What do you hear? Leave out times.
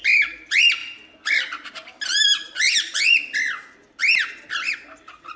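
Cockatiel singing: quick whistled, warbling phrases.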